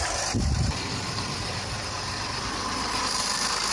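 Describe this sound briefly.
Regner Henry, a geared gas-fired 16mm-scale live-steam locomotive, running with a short train: a steady hiss of steam.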